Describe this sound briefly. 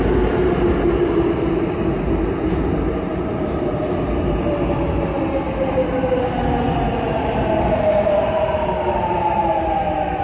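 Seoul Subway Line 7 electric train, set 641 with a Mitsubishi IGBT VVVF inverter, arriving and braking. Wheel and track rumble runs throughout, and the inverter's tones glide mostly downward in pitch as the train slows.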